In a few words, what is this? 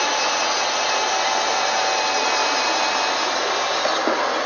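small motor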